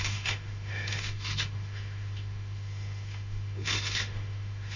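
Lemon zester scraping across the skin of an unwaxed lemon: a handful of short, soft, scratchy rasps spaced unevenly, over a steady low hum.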